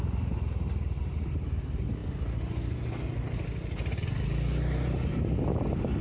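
Motorcycle engine running steadily while under way, a continuous low drone.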